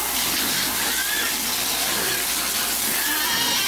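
Water spraying hard from a garden hose onto pigs and a concrete pen floor, a steady gushing hiss. A few thin high-pitched calls come through about a second in and again near the end.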